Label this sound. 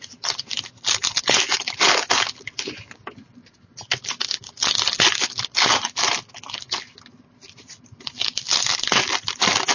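card pack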